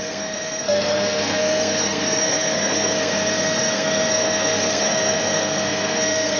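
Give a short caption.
Vacuum cleaner motor running with a steady high whine over rushing air.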